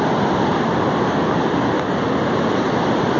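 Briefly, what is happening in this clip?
Steady rush of ocean surf breaking on a sandy beach, at an even level throughout, with a few faint, short, high chirps now and then.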